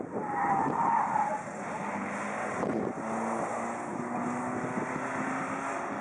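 Audi 80 B2's engine running as the car drives a cone course, with a short high squeal about half a second in and then a steady engine note for the rest.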